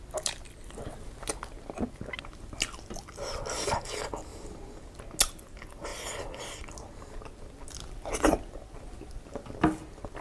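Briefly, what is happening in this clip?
A person eating close to the microphone.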